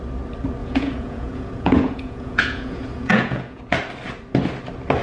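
Handling of a plastic protein powder tub and its scoop: about seven sharp plastic clicks and knocks spread over five seconds as the lid is pressed shut.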